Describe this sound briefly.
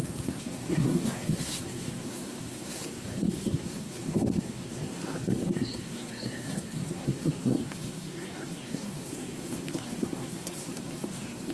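Horse's hooves thudding on a sand arena as it canters a jumping course, heard as scattered dull thuds.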